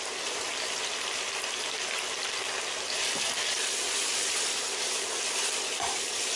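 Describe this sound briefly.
Freshly added sliced onions sizzling in hot oil and ghee in a steel pot, frying over low-to-medium heat, with a metal spatula stirring through them.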